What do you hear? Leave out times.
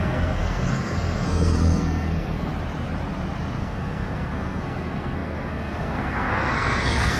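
Road traffic: vehicles passing one at a time on an open road, each swelling and fading away, about five in all, with quieter gaps between.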